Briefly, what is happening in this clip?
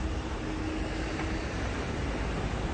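Hong Kong double-decker tram running along its street tracks, heard from the upper deck.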